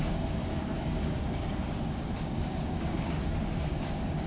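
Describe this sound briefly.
Scania L94UB bus under way, heard from the rear seats: the rear-mounted nine-litre five-cylinder diesel running with a steady low rumble and engine note that drifts slightly in pitch, over road noise, with scattered knocks and rattles from the body and fittings.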